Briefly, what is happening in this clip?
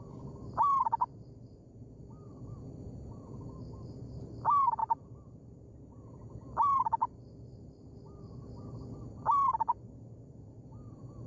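Zebra dove cooing.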